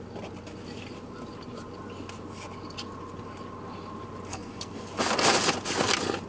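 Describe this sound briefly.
Takeout food being handled and eaten: scattered scrapes, crinkles and chewing sounds over a steady low hum.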